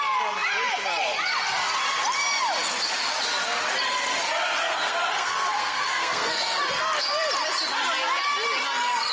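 A basketball being dribbled on a gym floor while many spectators and players talk and call out at once.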